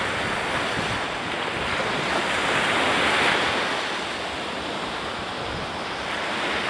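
Wind buffeting the microphone over the wash of the sea, a steady rushing noise that swells about two and a half to three and a half seconds in.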